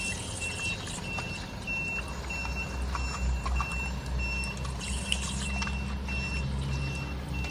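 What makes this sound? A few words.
truck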